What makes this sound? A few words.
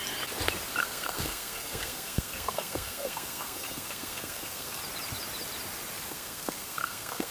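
soil handling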